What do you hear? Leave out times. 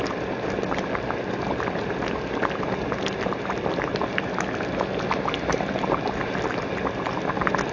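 Food simmering in a pot, bubbling steadily with many small pops.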